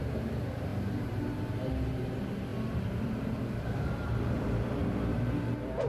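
Steady room hum with indistinct voices in the background, and a single sharp click near the end.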